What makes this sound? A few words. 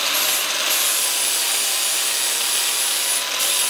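angle grinder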